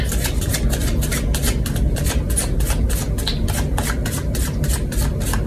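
A deck of tarot cards being shuffled by hand, overhand style, with the cards passed from one hand to the other in a steady run of soft, quick card flicks, about four to five a second.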